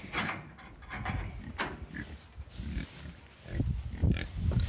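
Pigs grunting inside a livestock trailer, with a few short sharp knocks.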